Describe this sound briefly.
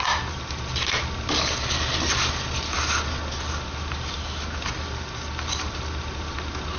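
Light clicks and taps of fingers handling a white plastic coffee-cup lid and small paper and foam-adhesive pieces.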